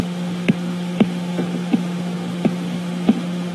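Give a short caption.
Stylus tip tapping on a tablet's glass screen while lines are ruled across a table and symbols written.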